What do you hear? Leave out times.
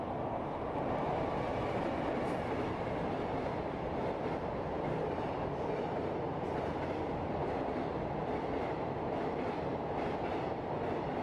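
A JR Freight high-speed freight train running past at speed: a steady rumble of its wagons on the track with scattered clicks of wheels over the rails.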